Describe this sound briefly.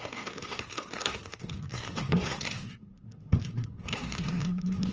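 Plastic instant-noodle wrapper and foil seasoning sachets crinkling and rustling as they are handled and opened. It comes in two long stretches.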